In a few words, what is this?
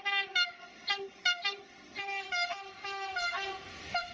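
train horn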